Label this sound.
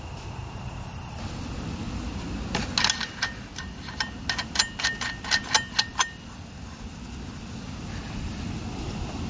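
impact wrench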